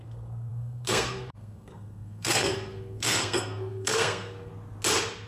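Hammer striking steel spring compressor clamps to seat them on a strut's coil spring: five sharp metal blows about a second apart, each ringing briefly.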